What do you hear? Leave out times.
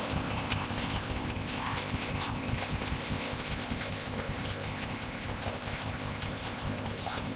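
Motorboat engine running steadily, with water rushing and splashing alongside.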